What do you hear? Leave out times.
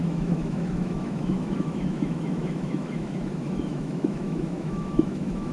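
Steady low hum of an electric trolling motor.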